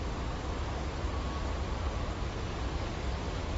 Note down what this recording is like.
Best listening on headphones on low volume. A relaxed atmosphere with soft breezes, birds, soft bicycle tour, wasp, voice and distant traffic drones. A soothing listening experience. This location is beneath a tourist attraction in Bad Berka "Paulinenturm".The Paulinenturm is an observation tower of the city of Bad Berka. It is located on the 416 metre high Adelsberg on the eastern edge of the city, about 150 metres above the valley bottom of the Ilm. Recording gear: Zoom F4 Field Recorder, LOM MikroUsi Pro.